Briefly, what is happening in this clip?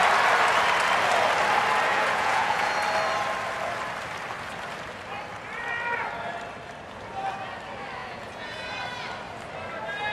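A few quick tennis ball strikes ending a point.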